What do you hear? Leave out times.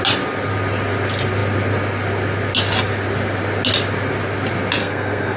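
A metal spoon clinking against a ceramic plate while scooping rice.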